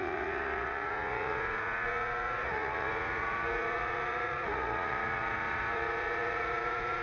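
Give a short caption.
2008 Yamaha R6's inline-four engine at racing speed.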